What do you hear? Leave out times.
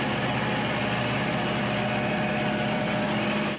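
Compact farm tractor engine running steadily under load while its rear rotary tiller churns dry field soil.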